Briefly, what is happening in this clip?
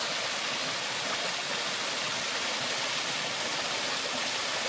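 Steady rushing of water from a small waterfall splashing into a shallow rocky stream.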